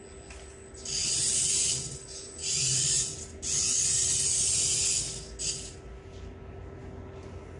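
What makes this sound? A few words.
RC car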